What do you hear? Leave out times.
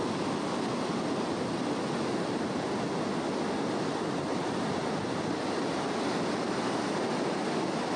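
Ocean surf breaking on a beach: a steady, unbroken wash of waves.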